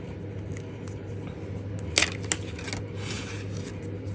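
Two sharp plastic clicks a third of a second apart as a gel pen's cap is handled, then a soft rustle as a scrap of black card slides over paper, over a steady low hum.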